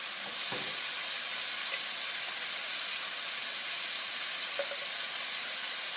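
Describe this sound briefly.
Chicken pieces and ginger strips sizzling in hot oil in a nonstick frying pan, a steady hiss, with a few short knocks of a utensil stirring and turning the food.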